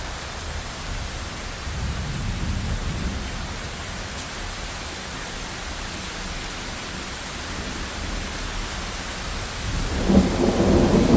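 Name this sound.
thunderstorm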